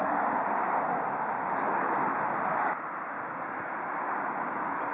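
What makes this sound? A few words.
train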